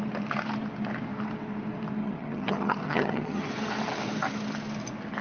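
A stopped Lidingö-line tram humming steadily at a standstill, with footsteps on the platform beside it and a breathy hiss a little past the middle.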